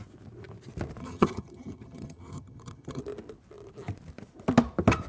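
Inflated latex balloons, a Qualatex Geo Blossom, a 5-inch round and a 260 twisting balloon, rubbing and squeaking against each other as they are tied together. The sound is irregular short squeaks and creaks, sharpest about one and a half seconds in and again near the end.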